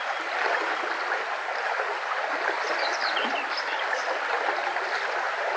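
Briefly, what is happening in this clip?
Shallow brook flowing steadily.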